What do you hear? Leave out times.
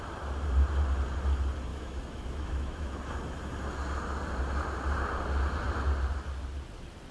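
Surf on a sandy beach.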